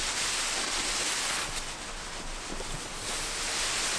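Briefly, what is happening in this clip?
German wirehaired pointer puppies and their mother playing and scuffling on cushions and pavers.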